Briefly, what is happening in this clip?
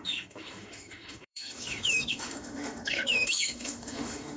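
Budgerigars chattering and chirping.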